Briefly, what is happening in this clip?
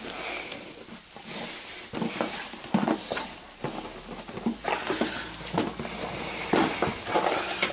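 Cardboard box being worked open by hand: scattered scrapes, taps and rustles.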